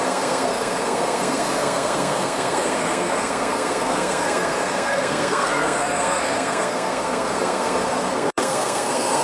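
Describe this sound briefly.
Steady, loud whir and hiss of machinery in a robotic sanding cell, where the sander and its dust extraction run.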